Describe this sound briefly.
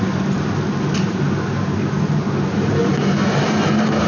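A road vehicle passes outside.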